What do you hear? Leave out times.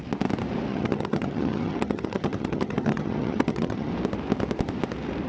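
Fireworks display going off in a dense, continuous barrage of bangs and crackling, with no let-up.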